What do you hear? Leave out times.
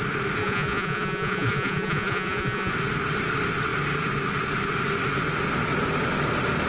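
Van's RV-6's single piston engine and propeller in cruise flight, a steady even drone heard from inside the cockpit.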